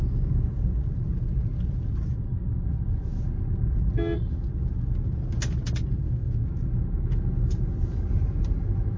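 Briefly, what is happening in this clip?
Steady low rumble of a car driving, heard from inside the cabin.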